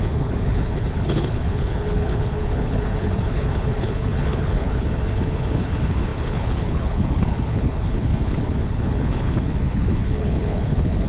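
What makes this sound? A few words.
wind noise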